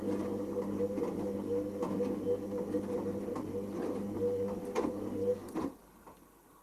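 Hoover Optima OPH714D washing machine tumbling its load in the heated main wash: the drum motor hums steadily under irregular clicks and swishes of wet laundry and water. The motor stops about five and a half seconds in and the drum comes to rest, with a couple of faint clicks after.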